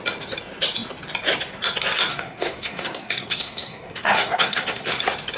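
Chopsticks clicking quickly and irregularly against a ceramic rice bowl, with eating noises, as a man shovels food from the bowl held to his mouth.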